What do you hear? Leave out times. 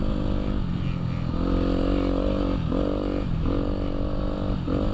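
Husqvarna dirt bike engine running under way, its pitch climbing and dropping again and again as the throttle is opened and closed.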